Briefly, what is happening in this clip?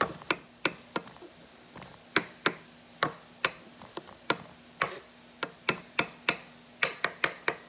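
Kitchen knife chopping hard-boiled eggs on a wooden cutting board.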